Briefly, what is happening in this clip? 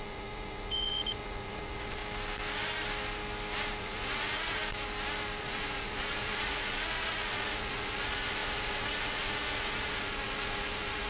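Steady electrical hum made of several held tones, the kind of hum and hiss carried on an analog FPV drone video recording.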